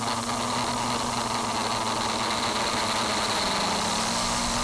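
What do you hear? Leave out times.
Homemade multirotor drone's electric motors and propellers running steadily, recorded from its onboard camera: a constant whirring hum carrying a few steady whining tones.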